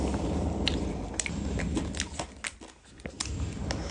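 Ice cream being bitten and eaten close to the microphone: wet mouth and chewing sounds with many short, sharp clicks.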